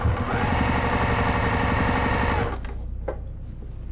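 Electric domestic sewing machine stitching a binding strip onto a quilted stocking top, the needle going in a fast, even rhythm. It speeds up in the first half second, runs steadily, then stops nearly three seconds in, followed by a single click.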